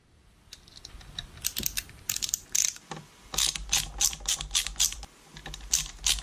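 Ratcheting screwdriver clicking in quick runs as a screw is backed out of a plastic check valve housing, with the nut held in pliers.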